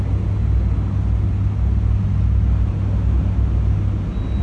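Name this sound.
rumble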